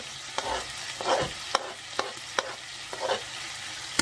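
Chopped aubergine frying and sizzling in a pan of sofrito as it is stirred in, with scraping sounds and a few sharp knocks of the utensil against the pan.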